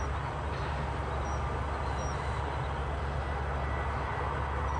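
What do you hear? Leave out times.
Steady low rumble and hiss of outdoor airfield background noise, with a few faint short high chirps.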